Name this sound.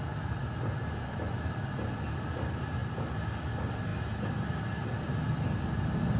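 background rumble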